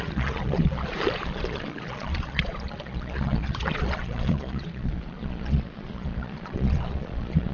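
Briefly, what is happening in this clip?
Wind buffeting the microphone over uneven water splashing and sloshing.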